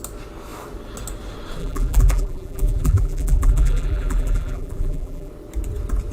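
Typing on a computer keyboard: a quick, uneven run of faint key clicks, with soft low thumps in the middle stretch.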